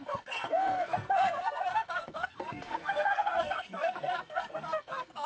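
Several people laughing at once, high-pitched and overlapping.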